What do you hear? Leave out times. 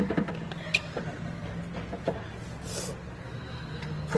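Scattered sharp metal clicks and knocks as a fire truck's folding diamond-plate step and its hinge are handled.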